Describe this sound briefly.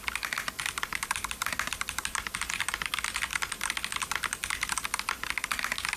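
Continuous typing on a QWERTICE mechanical keyboard with lubed Holy Panda tactile switches on a polypropylene plate.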